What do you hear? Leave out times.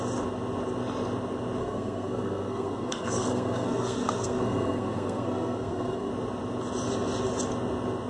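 Steady low electrical mains hum, with a few faint, brief rustles now and then.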